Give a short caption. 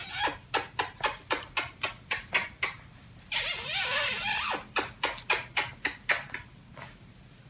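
French bulldog puppy snorting and snuffling close up.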